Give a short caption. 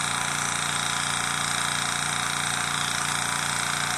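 Hill EC-3000 portable high-pressure air compressor running steadily under load.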